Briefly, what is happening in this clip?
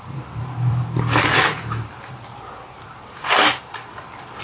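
Plastic blister packs on cardboard backing cards being handled.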